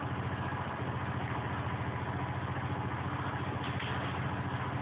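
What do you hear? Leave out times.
Steady low mechanical hum that does not change.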